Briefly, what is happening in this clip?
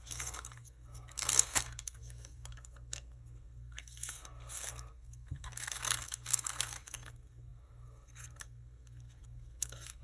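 Plastic-sleeved pages of a sticker storage album being flipped and sticker sheets handled.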